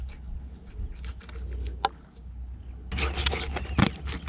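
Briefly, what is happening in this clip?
Scattered clicks and scraping.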